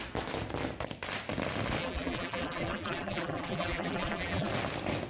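A 1000-cracker string of firecrackers (ladi) going off. It sets off abruptly and runs as a dense, rapid chain of loud bangs.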